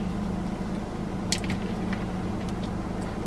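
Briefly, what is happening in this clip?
Steady low hum of a car idling, heard from inside the cabin.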